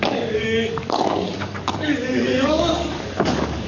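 Padel ball being hit in a rally: four sharp racket strikes and bounces, the last after a longer gap, with voices in between.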